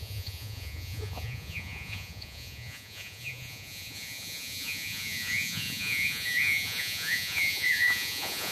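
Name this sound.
bird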